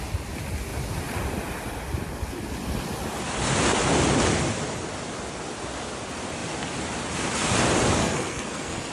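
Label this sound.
ocean waves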